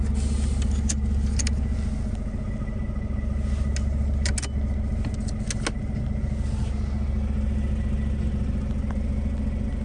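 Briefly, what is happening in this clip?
The Hilux Surf's 1KZ-TE 3.0-litre four-cylinder turbo diesel idling, heard from inside the cabin, with a few sharp clicks from switches and trim.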